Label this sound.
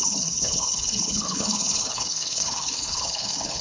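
insects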